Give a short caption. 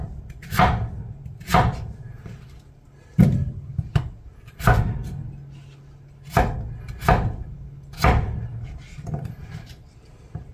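Kitchen knife chopping potatoes on a cutting board: about eight sharp, unevenly spaced chops.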